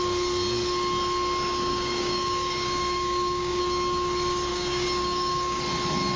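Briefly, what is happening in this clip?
Makita 36-volt cordless leaf blower, run on two batteries, blowing at full speed: a steady fan whine over rushing air.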